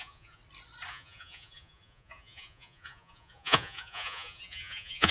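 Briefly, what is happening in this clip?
Short-handled hoe chopping into damp soil, several sharp strikes with dirt crumbling and clods being broken up by hand between them.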